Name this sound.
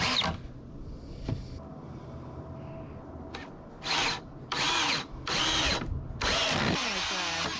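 circular saw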